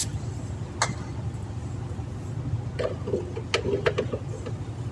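A brief hiss of aerosol penetrating oil being sprayed onto a rusted bolt right at the start, then a single metallic click about a second in and a few light metal clinks and rattles from about three to four and a half seconds in as tools are handled against the truck's underside.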